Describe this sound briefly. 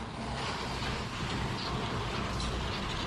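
Timber skids of a chicken coop scraping and grinding as the coop is dragged by a rope across a concrete slab and onto gravel.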